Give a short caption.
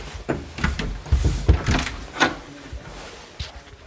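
A wooden closet door being opened.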